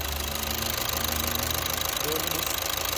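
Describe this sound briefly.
Volkswagen Jetta diesel engine idling steadily, heard up close in the engine bay over the injectors.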